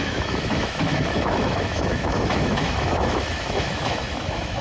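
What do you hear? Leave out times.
JR Shikoku 8000 series electric limited express train pulling out of the station and running past at close range: a steady rumble of the cars, with wheels clicking over the rail joints.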